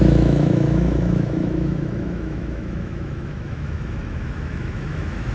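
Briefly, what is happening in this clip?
Road vehicles passing by one after another.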